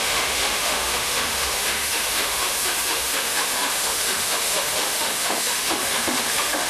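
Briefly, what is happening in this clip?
Trains passing at close range: a Class 313 electric unit arriving and the A1 Pacific steam locomotive 60163 Tornado with its coaches running past.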